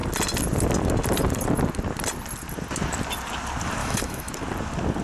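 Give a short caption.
A bicycle rattling and clicking as it rolls over the pavement, many short sharp rattles over a steady rumble of road noise and street traffic.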